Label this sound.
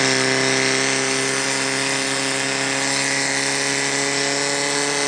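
fire pump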